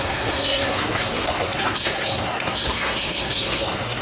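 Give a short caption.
Water splashing and dripping in irregular bursts as fish are scooped out of a garden pond with a hand net and tipped into a bucket.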